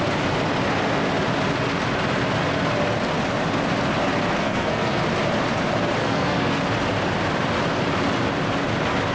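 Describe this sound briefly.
Steady din of cashew nut processing machinery running, a dense, even noise with a faint hum under it.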